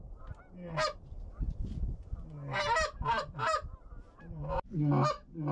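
Canada goose honks: about nine loud, cracking honks, with a quick run of four around three seconds in and three more close together near the end.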